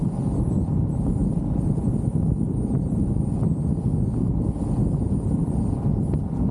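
Wind buffeting the microphone and steady low road and engine rumble inside a moving open-top Jeep, with a faint high whine over it.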